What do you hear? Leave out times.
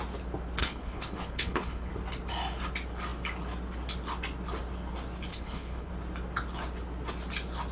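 Eating sounds from a bowl of mung bean porridge: a spoon clicking and scraping against the plastic tub, with mouth smacks and chewing.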